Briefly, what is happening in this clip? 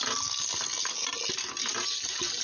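Water pouring and splashing into an aluminium pot of rice as the rice is rinsed and swirled by hand, with small ticks of grains and droplets throughout.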